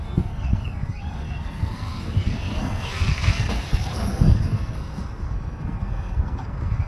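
Reely Raptor 6S brushless electric RC car driving on dirt on a 4S battery: its motor whine rises and falls with the throttle and is loudest about three to four seconds in as the car comes close, over a steady low rumble.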